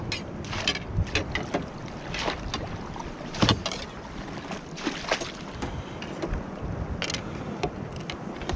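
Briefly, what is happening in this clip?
A hooked tautog thrashing at the surface beside a kayak as it is scooped into a landing net.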